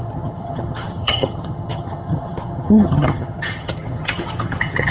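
A metal fork clinking and scraping in a glass food container during eating, in scattered short clicks, with a louder knock about three seconds in. A steady low hum runs underneath.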